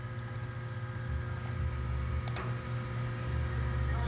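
Steady low machine hum with a few faint clicks about halfway through.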